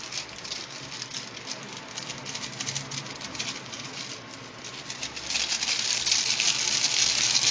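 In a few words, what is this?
frying food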